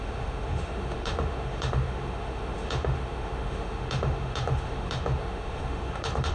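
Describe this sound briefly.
About nine faint, scattered clicks of a computer mouse.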